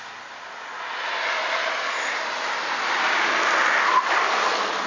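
Saab 9-3 estate with a twin-turbo diesel engine driving past at speed: engine and tyre noise build from about a second in and peak as it passes close about four seconds in, with one short knock at the loudest point.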